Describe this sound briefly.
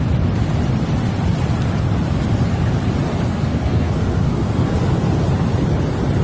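Storm-driven surf churning over a flooded shore, a steady deep rushing of rough sea water.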